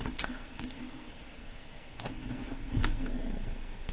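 A few faint, scattered clicks of a computer mouse as a workflow activity is selected and dragged into place.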